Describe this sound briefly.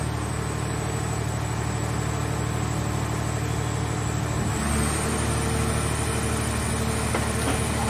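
Car scrap baler's hydraulic power unit running with a steady drone while its grab presses down a car shell.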